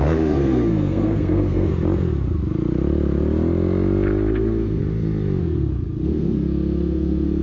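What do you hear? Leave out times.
Bajaj Pulsar 200NS single-cylinder engine running through an Akrapovic exhaust with its muffler removed, very loud. It revs up and falls back several times as the bike accelerates and shifts on the move.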